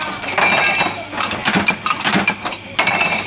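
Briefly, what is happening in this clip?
Small flywheel punch press stamping metal doorknob parts.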